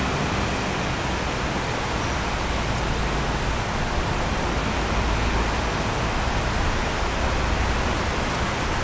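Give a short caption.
Steady rushing hiss of wind on the microphone.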